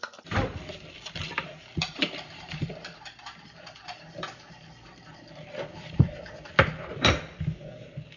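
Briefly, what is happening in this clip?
Spoons stirring cake batter in mixing bowls.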